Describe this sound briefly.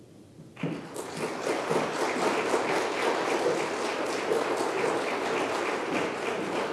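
Audience applauding.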